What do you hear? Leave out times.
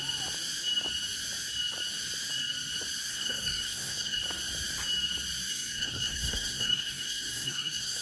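Steady, high-pitched chorus of forest insects.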